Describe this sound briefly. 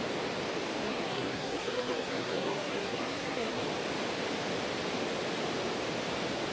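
Steady rush of a mountain river cascading over waterfalls in a gorge, running with a high flow of water.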